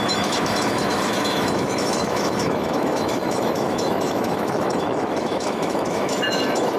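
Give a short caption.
A diesel end-cab switcher locomotive approaches a grade crossing over steady background noise.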